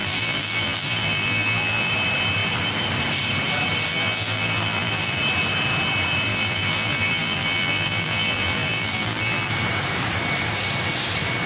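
Steady rushing background noise of a large indoor hall, with a few faint, steady high-pitched tones that drop out near the end.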